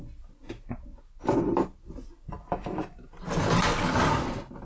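Assembled LEGO building sections being handled and moved on a wooden tabletop: scattered plastic clicks and knocks. About three and a half seconds in comes a louder rush of noise lasting about a second.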